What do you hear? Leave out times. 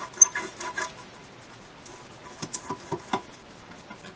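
Pastry brush rubbing butter over a baking pan: faint scattered light scrapes and taps.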